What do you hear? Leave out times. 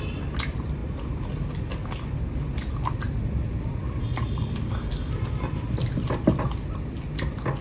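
Close-miked chewing and wet mouth sounds of a person eating rice and chicken curry by hand. Sharp clicks are scattered through.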